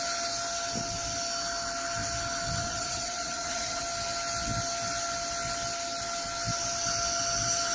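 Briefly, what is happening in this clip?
Steady electrical whine from the running laser diode module and its driver rig: one constant tone with a fainter overtone, over a light hiss.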